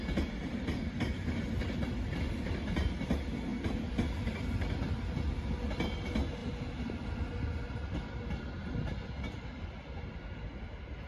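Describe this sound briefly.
Avanti West Coast passenger train running past on the far tracks.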